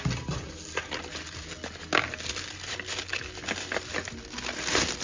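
Thin paper wrapping crinkling and rustling as hands unfold it from around a small boxed item, in irregular crackles.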